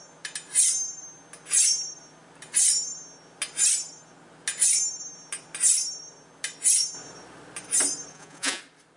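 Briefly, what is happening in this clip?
Chef's knife being honed on a steel.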